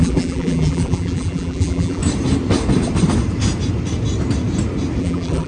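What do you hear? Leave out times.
Empty railway tank wagons of a freight train rolling past: a steady low rumble of steel wheels on the rail, broken by scattered sharp clicks and clacks from the wheels.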